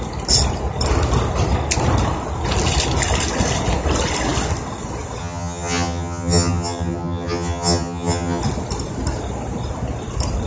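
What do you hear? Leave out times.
River water lapping and splashing at the shoreline, with a few sharper slaps standing out above the steady wash.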